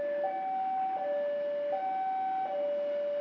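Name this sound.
level crossing alarm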